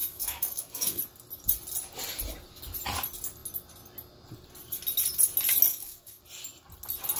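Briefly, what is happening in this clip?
A cane corso and a puppy play-fighting: irregular dog vocal noises and mouthing, with scuffling as they wrestle.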